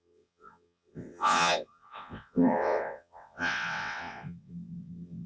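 A man breathing hard and strained, with several sharp, wheezy exhalations, under the pressure of a painful ball mobility drill for the chest and shoulder. Near the end, a low steady hum sets in.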